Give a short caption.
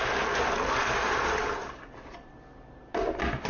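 Food processor chopping a raw onion.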